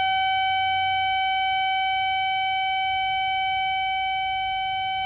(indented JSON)
{
  "title": "berlin, sanderstraße: defekte gegensprechanlage - the city, the country & me: broken intercom system",
  "date": "2010-10-30 05:56:00",
  "description": "the city, the country & me: october 30, 2010",
  "latitude": "52.49",
  "longitude": "13.43",
  "altitude": "47",
  "timezone": "Europe/Berlin"
}